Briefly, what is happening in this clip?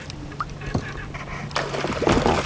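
Water lapping and splashing against a plastic kayak hull, with scattered small clicks and knocks.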